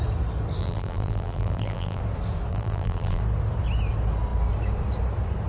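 Nature ambience of scattered faint bird chirps, with a brief high trill about half a second in, over a steady low rumble.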